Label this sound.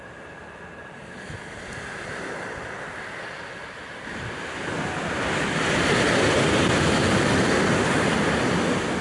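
ocean waves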